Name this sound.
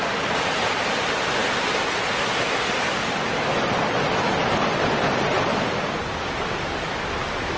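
waterfall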